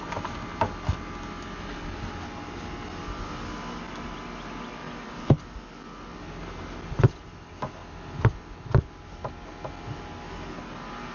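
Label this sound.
plastic basin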